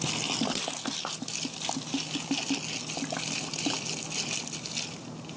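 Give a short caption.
Strawberry soda pouring from a 2-liter plastic bottle into a 5-gallon bucket of dry corn kernels, the stream splashing steadily onto the grain.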